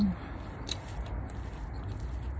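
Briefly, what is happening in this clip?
A person chewing a mouthful of rice and meat eaten by hand, with small wet clicks and smacks.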